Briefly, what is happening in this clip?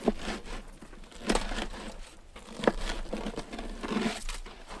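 Longline hooks being baited by hand: a busy run of irregular clicks, rustles and tearing sounds from the bait and hooks, over a low steady hum.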